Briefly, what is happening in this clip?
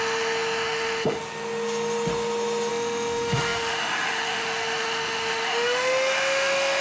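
Starmix shop vacuum switched on: its motor spins up quickly and runs with a steady whine.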